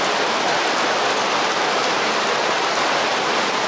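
Steady rain falling on a wet asphalt driveway, an even hiss with a few faint drip ticks.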